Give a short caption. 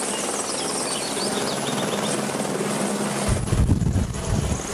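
Single-engine light helicopter, an AS350 Écureuil type, flying low, its rotor blades beating in a steady, rapid chop under the turbine's whine.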